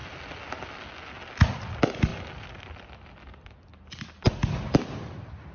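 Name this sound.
fireworks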